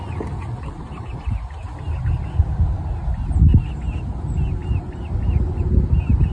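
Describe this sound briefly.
Chickens making soft, repeated calls throughout.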